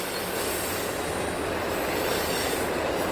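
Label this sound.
freight train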